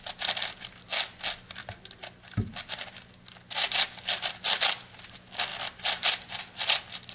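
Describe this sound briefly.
Plastic layers of an 8x8 puzzle cube clacking as they are turned by hand, in quick runs of clicks broken by short pauses.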